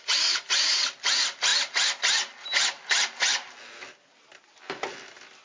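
DeWalt DCD780M2 18 V cordless drill/driver driving a screw into a wooden block in a quick series of short bursts, about three a second, for most of four seconds. A single thump follows near the end as the drill is handled.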